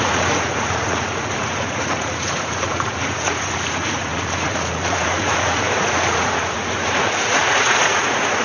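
Waves splashing against the harbour seawall, with wind on the microphone: a steady wash of noise with no distinct events.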